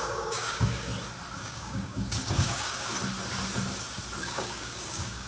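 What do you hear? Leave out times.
Ice water in a bathtub sloshing and splashing as a person climbs in and stands in it.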